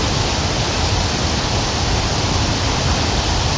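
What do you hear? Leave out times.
Crickets chirring steadily at a high pitch over a low, steady background hum.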